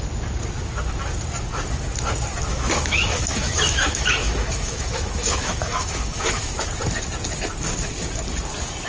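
Dogs at play, faint: panting and a few short high whines about three to four and a half seconds in, with a single sharp tick about three and a half seconds in.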